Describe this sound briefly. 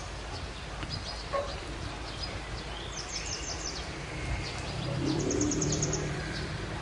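Birds calling over a rice paddy.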